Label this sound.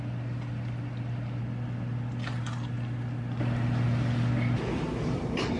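mechanical hum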